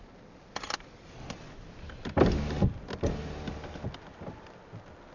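A few sharp camera shutter clicks about half a second in. Then a small electric motor whirs for about a second, with a few knocks and clicks around it.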